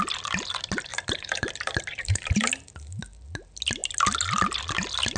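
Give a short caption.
Water poured in a stream into a glass, splashing with many small bubbly plops and drips.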